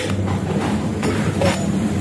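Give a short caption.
A metal spatula scraping, pressing and tapping a paratha on a tawa griddle as it fries, in repeated short clicks and scrapes over a steady hiss.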